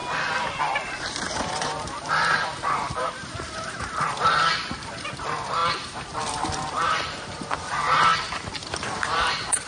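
A large flock of free-range chickens calling over one another, with repeated overlapping calls about once a second. A single sharp click comes near the end.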